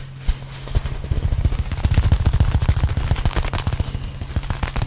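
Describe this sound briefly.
Hands handling small plush toys right at a microphone: scattered sharp taps and knocks.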